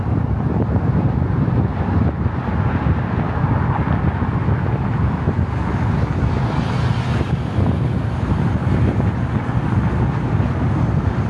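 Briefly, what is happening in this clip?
Steady road noise of a car driving in traffic, a continuous low rumble of tyres and engine with some wind noise.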